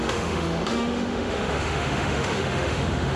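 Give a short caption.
Terex TC16 mini excavator's diesel engine running steadily, with a few faint clicks over it.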